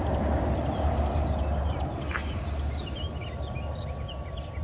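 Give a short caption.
SEAT Ateca's 1.5 TSI turbocharged four-cylinder petrol engine idling with the bonnet open: a steady low hum that fades gradually.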